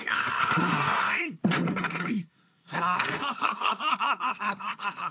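A man's long, strained yell, a sharp wooden whack about one and a half seconds in as the plank strikes, then from about two and a half seconds in loud hearty laughter, about four bursts a second.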